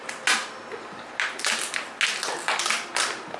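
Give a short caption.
Two people chugging water from thin disposable plastic bottles: an irregular string of sharp crackles and gulps as the bottles are drained.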